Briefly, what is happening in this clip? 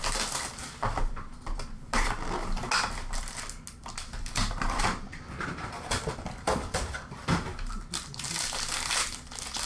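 Cardboard card box being torn open and foil-wrapped trading card packs crinkling as they are handled, with busy rustling and tearing for most of the first two-thirds.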